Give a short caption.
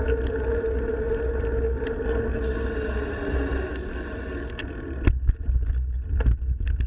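A mountain bike riding fast, with a steady hum over a low rumble of wind and vibration.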